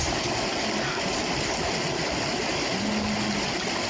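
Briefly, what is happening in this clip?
Shallow river running fast over rocks, a steady rush of flowing water.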